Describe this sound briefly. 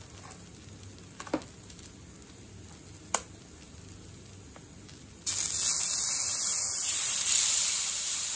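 Okonomiyaki frying on a hot steel teppan griddle, with metal spatulas clicking and scraping against the plate now and then.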